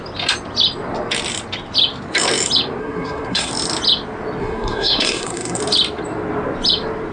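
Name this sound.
birds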